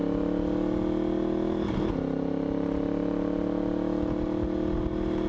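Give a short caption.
Honda VFR800 FI's V4 engine running under way, heard from on board the motorcycle, its revs dropping and climbing again several times as the throttle is rolled off and opened.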